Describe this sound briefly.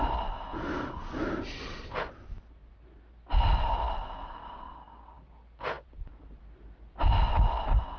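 A person's heavy breathing.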